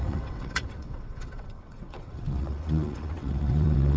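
Classic Ford saloon's engine running at low revs, with a sharp click about a second in, then picking up and holding steady higher revs near the end.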